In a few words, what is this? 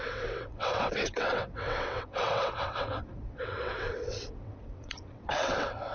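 breathing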